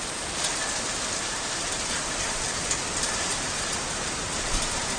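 Hailstorm: hail pelting down hard in a dense, steady hiss, with scattered sharper ticks of stones striking.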